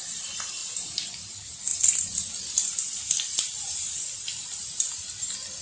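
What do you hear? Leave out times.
Batter-coated chicken fingers deep-frying in hot oil in a kadhai: a steady hissing sizzle with scattered small pops.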